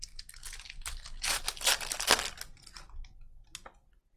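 A 2020 Panini Select Football card pack's wrapper being torn open and crinkled by hand: a run of crackling rips, loudest in the middle, then a single light tick near the end.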